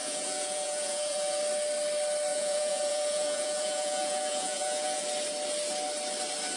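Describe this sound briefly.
Multi-spindle CNC nesting router running on MDF board, its router spindles and dust extraction making a steady, loud whine.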